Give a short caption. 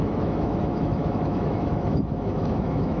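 Claas Lexion 8800 combine harvester running steadily while harvesting corn: a loud, unbroken drone of engine and threshing machinery.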